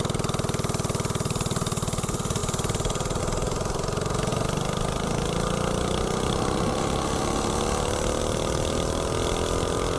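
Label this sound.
mini bike engine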